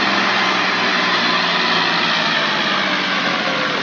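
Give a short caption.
Two diesel tractor engines labouring under heavy load as the tractors pull against each other, engine speed rising and falling, with a heavy hiss from the rear tyres spinning and churning the dirt.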